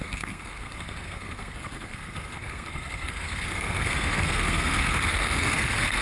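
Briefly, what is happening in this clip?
Piper Cub's engine and wind noise heard from inside the cockpit, fading as the power comes back.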